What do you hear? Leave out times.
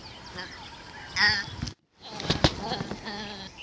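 An impala fawn bleating in short, wavering cries while a leopard seizes it, with people's low voices in the background.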